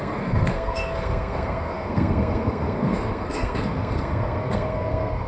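Diesel locomotive moving slowly along the track: a steady low engine rumble, a thin high squeal that comes and goes, and a few short metallic clanks.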